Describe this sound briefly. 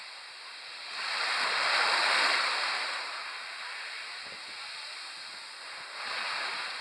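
Sea waves washing onto a pebble beach.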